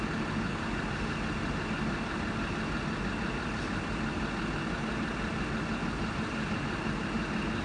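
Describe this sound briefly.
Heritage diesel rail motor standing at the platform with its engine idling, a steady drone with a constant low hum.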